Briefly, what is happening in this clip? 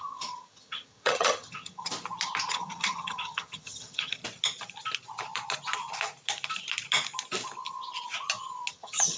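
Spoon stirring and scraping in a plastic bowl, making a run of quick clicks and taps, while a bird calls over and over with short, even calls.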